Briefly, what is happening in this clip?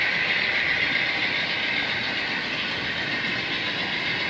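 HO scale model passenger train running on the track as it pulls away into a tunnel.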